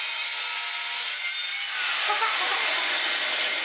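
Circular saw cutting across the end of a maple tabletop, its motor whining steadily. About halfway through the sound turns rougher, and near the end the motor's pitch starts to fall as the saw winds down.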